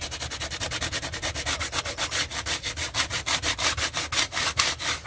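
A small plastic lid scrubbed rapidly back and forth over rust-stained fibreglass gelcoat, a fast, even rasping scrape, working the rust remover into the stains. The strokes stop shortly before the end.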